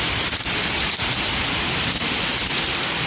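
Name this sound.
chain collar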